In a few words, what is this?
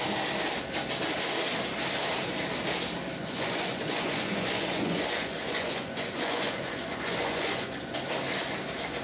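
rustling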